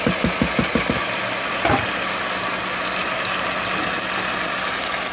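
Chopped tomatoes and peppers sizzling in hot oil in a stainless steel frying pan, a steady hiss. In the first second there is a quick run of soft knocks, and there is one more knock about two seconds in.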